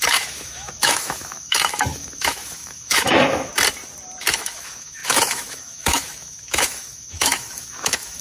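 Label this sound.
chopping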